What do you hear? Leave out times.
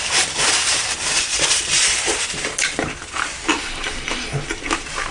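Close-miked biting and chewing of a roast pork bao with crispy pork skin: irregular sharp crunches.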